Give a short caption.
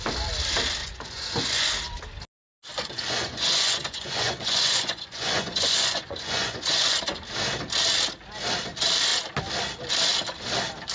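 Manual chain hoists being worked to haul a large wooden ship's hull.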